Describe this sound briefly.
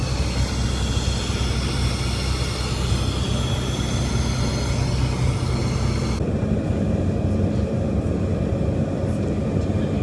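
Steady cabin drone of a Bombardier CRJ1000 in flight: low engine hum from its rear-mounted turbofans under a wash of airflow noise.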